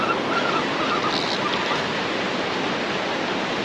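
Ocean surf washing steadily onto the beach, with the faint, wavering whine of a spinning reel being cranked that stops about a second in.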